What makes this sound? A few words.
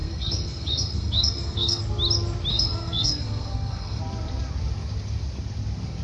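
songbird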